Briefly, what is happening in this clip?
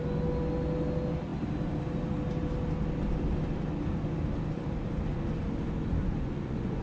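MAN Lion's City Ü (A20) city bus under way, heard from inside the rear of the passenger cabin: a steady diesel engine and road noise.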